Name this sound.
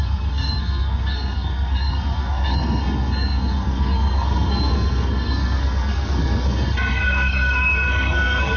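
crossing bell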